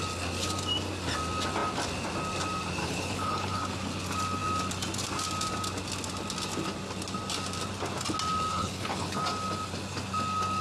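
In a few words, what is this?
excavator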